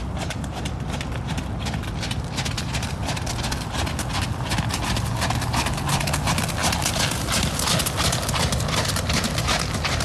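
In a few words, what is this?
horse hooves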